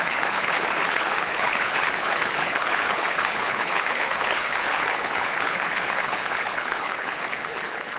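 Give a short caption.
An audience applauding steadily. The applause fades slightly.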